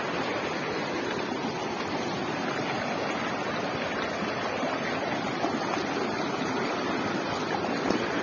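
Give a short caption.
Muddy runoff from heavy rain rushing fast along a field channel, a steady, unbroken rush of water.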